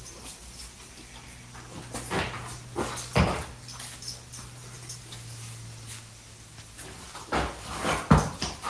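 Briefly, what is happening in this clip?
A horse being bridled and harnessed in a concrete-floored barn: a few sharp knocks and clatters of tack, a cupboard door and hooves.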